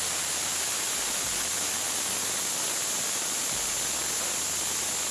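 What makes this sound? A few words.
pressure cooker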